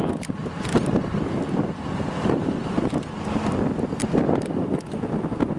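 Wind gusting and buffeting the microphone, with road traffic passing close by: a rough, rushing noise broken by many short knocks and pops.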